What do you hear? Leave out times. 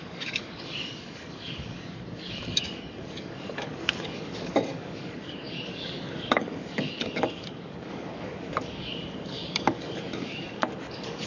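Scattered light clicks, knocks and scrapes as a gloved hand handles a new spin-on coolant filter and threads it onto its mount under a tractor engine.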